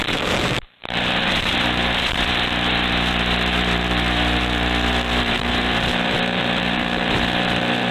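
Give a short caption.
FPV quadcopter's brushless motors whining in flight, heard through the craft's onboard microphone as a dense buzz of several pitches that shift a little with throttle.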